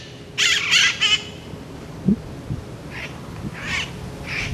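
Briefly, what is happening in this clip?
Red-masked parakeets (cherry-headed conures) giving harsh, screeching calls.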